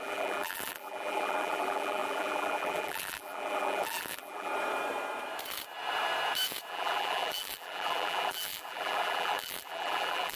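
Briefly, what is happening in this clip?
YesWelder MIG 205DS MIG welder laying short spot welds in thin automotive sheet metal.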